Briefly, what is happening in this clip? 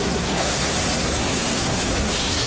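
Typhoon-force wind and driving rain: a loud, steady rushing noise with no let-up.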